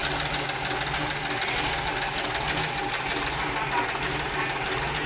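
Mitsubishi Fuso 6D22 inline-six diesel engine idling steadily on its test run after repair.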